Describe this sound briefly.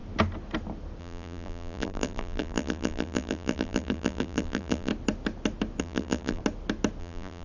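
Push buttons on a Miele W 5964 washing machine's control panel clicking as the programme menu is scrolled: a couple of single clicks.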